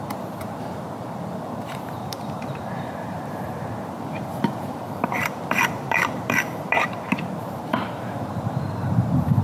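Hatchet chopping a small wooden stick against a chopping stump: a quick run of about ten sharp knocks over three seconds, about halfway in, ending with one loud blow.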